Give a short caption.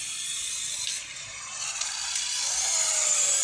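HSP 1/10-scale off-road RC buggies running on concrete.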